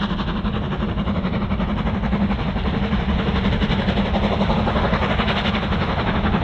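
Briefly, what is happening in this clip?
Steam train on the move, with the running noise of locomotive and carriages on the rails.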